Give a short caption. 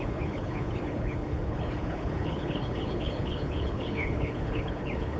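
Small birds chirping in quick, short calls over a steady low rumble and faint hum of outdoor ambience.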